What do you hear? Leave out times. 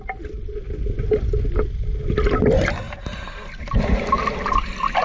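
Water sloshing and gurgling right at the microphone as a spearfisher moves at the surface.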